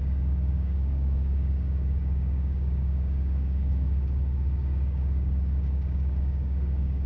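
Scania truck's diesel engine pulling uphill on a snowy road, heard from inside the cab: a steady low drone that holds one pitch throughout.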